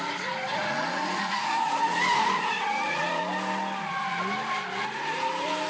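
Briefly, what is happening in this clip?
A car doing donuts: the engine revs up and falls back again and again while the tyres squeal steadily as they spin and slide on the pavement.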